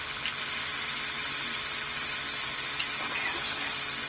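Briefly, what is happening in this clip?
Oscillating electric toothbrush running with a steady motor hum.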